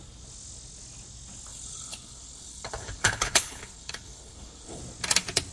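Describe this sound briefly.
Metal clicks from a custom Rim-X bolt-action .22 rimfire rifle being handled between shots.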